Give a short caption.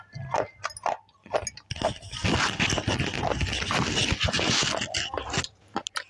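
Pieces of broken baked-clay saucer being bitten and chewed close to a lapel microphone.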